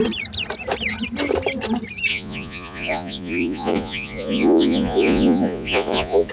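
Francolin chicks peeping in quick, high, continuous chirps while a brooding hen clucks low and softly among them. Two sharp taps, the louder about halfway through and another a couple of seconds later.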